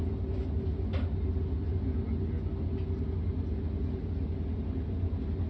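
Steady low machine hum with a faint steady tone above it, and a single light click about half a second in.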